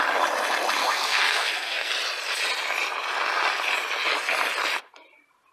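Water spraying steadily from a garden hose spray nozzle into potting soil, cutting off abruptly about five seconds in.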